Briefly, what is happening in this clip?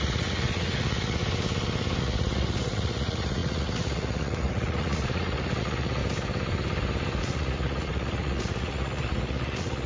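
A small engine running steadily at an even idle-like speed.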